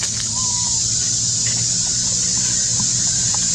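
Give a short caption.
Steady high-pitched drone of cicadas.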